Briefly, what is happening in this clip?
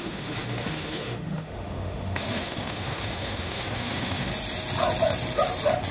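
Stick welding arc on steel grill bars, in two runs.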